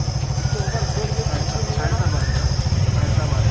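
Motorcycle engine idling steadily close by, with people talking faintly over it.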